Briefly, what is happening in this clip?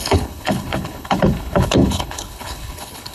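Hooves of young deer trotting and bounding on a gravel track.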